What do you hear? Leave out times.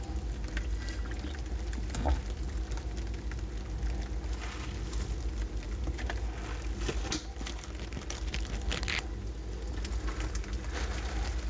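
Sulcata tortoise drinking from a bowl of water, close-miked: soft wet sipping with a few sharp clicks.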